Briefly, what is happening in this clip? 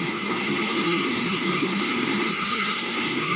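Sawmill saw running steadily as a worker feeds timber through it, with stretches of higher hiss that come and go as the blade cuts wood.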